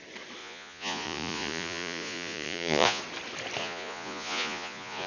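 Small waves washing in and breaking at the edge of a sandy beach: a soft wash that swells suddenly about half a second in, with a louder splash about two and a half seconds in.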